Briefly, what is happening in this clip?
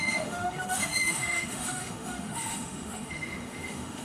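Freight train of flatcars rolling past with steady rumbling wheel noise.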